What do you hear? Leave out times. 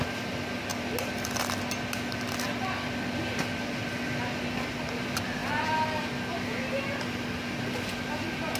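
Durian husks being handled and pried open with a knife over plastic tubs: scattered sharp clicks and knocks. A steady machine hum runs underneath, and faint voices can be heard in the background.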